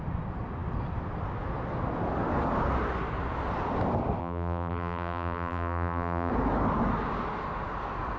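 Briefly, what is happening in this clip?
Road traffic on a highway, vehicles passing close by.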